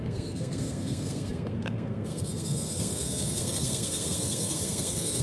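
Wind buffeting the microphone, a steady rough low rumble, with a high hiss that comes in suddenly about two seconds in.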